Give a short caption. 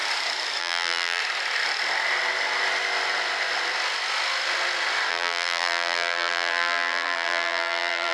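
Electric jigsaw running steadily as it cuts a long straight slot through a white-faced board.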